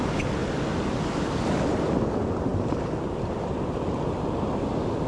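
Ocean surf breaking and washing up the beach, a steady rush of whitewater, with wind buffeting the microphone.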